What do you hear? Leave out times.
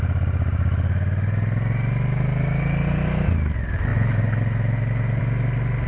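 Honda Varadero XL1000's V-twin engine heard from on board while riding.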